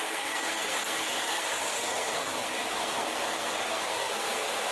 vacuum cleaner, loft - vacuum cleaner, loft, cologne, volksgartenstr.10
vacuum cleaner, indoor recording, 1998. - project: "hasenbrot - a private sound diary"